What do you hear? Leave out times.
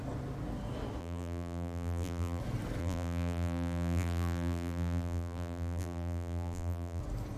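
Fingers tearing roti and scooping wet aloo gobi curry off a plate: soft wet squelches and scattered small clicks, over a steady low hum.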